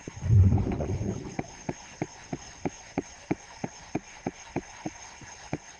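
Scuba diver's exhaled bubbles rumbling underwater about half a second in, over a steady series of sharp clicks about three a second.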